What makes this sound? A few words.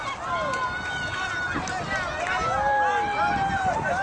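bat and crowd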